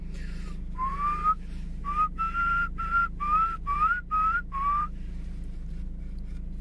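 Whistling: a tune of about ten short notes, each sliding upward in pitch, which stops about five seconds in. A steady low hum lies underneath.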